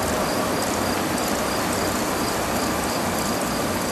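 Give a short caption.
Insects chirping steadily in a fast, even pulse, faint, over a low outdoor hiss.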